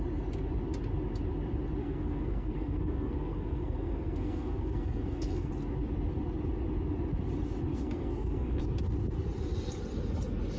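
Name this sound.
car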